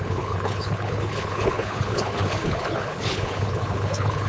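Twin Evinrude outboard motors running with a steady low hum, over wind and water noise.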